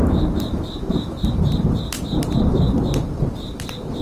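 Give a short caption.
Rolling thunder over steady rain.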